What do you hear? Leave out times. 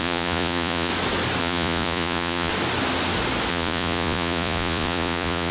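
Steady rush of a fast whitewater river pouring over rocks, with a waterfall falling into it.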